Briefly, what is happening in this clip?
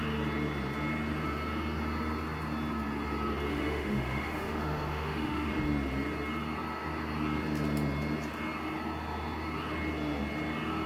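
Sanitaire SC886 Type E commercial upright vacuum running steadily while being pushed over carpet: a constant motor hum with a high whine.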